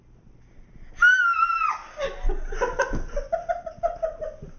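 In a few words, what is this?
girl's scream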